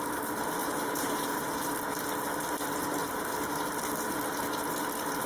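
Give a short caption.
Steady mechanical hum with a few fixed tones over an even hiss, holding unchanged throughout.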